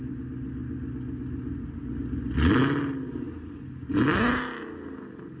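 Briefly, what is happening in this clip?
Boosted 2014 Ford Mustang GT 5.0 V8 with Dynatech longtube headers and Borla exhaust, idling.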